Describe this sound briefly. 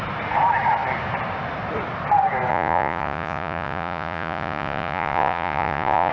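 Steady noise of BAE Hawk jet trainers' engines running on the runway.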